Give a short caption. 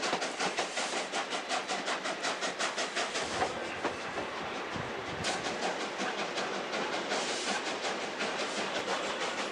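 Ex-South Australian Railways broad-gauge steam locomotives working a train, their exhaust beating in a quick, steady rhythm with hiss, over the rumble and clatter of carriage wheels on the rails.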